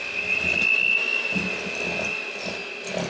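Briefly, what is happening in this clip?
Electric hand mixer running with a steady high whine, its beaters knocking against a stainless steel bowl as they mix cookie dough.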